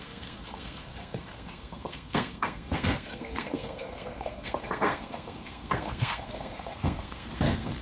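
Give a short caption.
Wooden spoon stirring and scraping ground beef around a non-stick frying pan, with irregular clicks and knocks of the spoon against the pan.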